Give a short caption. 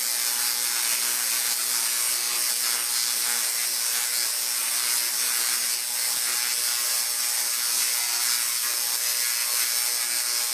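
A Tesla coil firing continuously, its streamer arcs making a loud, steady, harsh crackling buzz over a low hum.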